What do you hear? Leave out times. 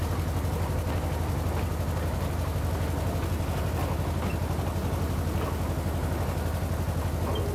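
Train's engine running with a steady low drone, heard from aboard the moving train.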